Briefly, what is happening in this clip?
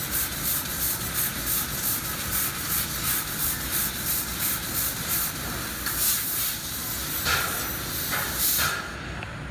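A 2000 W fiber laser cutting stainless steel sheet.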